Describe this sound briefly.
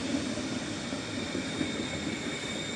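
Stadler FLIRT electric multiple unit ETR 343 running into a station and slowing: wheels rumbling on the rails, with several steady high-pitched whines and squeals.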